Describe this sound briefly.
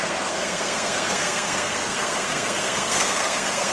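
Steam jetting from geothermal vents: a steady, unbroken roar of rushing steam.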